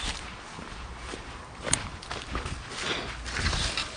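Footsteps of a person walking across paver stones and stepping into dry leaf litter and mulch, with scuffing and rustling underfoot and a sharp click about two seconds in.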